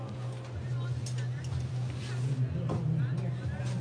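A single sharp knock about three seconds in as a fold-down bunk panel in a Winnebago Hike travel trailer is lowered and let go. Under it runs a steady low hum, with faint voices in the background.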